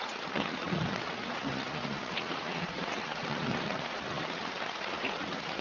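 Heavy rain pouring down steadily, an even hiss of drops with scattered louder splats, and a low rumbling underneath during the first few seconds.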